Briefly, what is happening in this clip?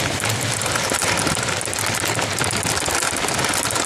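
Bicycle ridden over a rough grass-and-dirt towpath: steady tyre noise with frequent rattles and clicks, and a few faint bird chirps.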